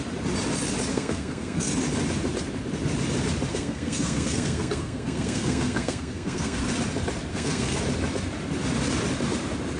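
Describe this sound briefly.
Freight train of tank cars and covered hopper cars rolling past, its wheels clattering over the track in a steady, even rhythm.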